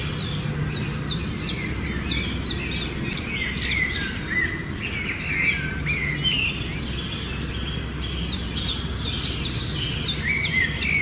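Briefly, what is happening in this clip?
Small birds chirping and trilling in the background, in many short calls.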